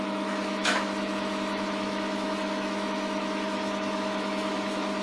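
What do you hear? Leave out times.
Steady, faint electrical mains hum.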